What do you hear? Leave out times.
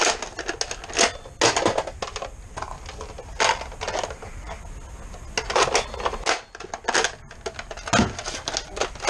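Plastic Nerf blasters being handled and worked: quick clusters of sharp clicks and clacks.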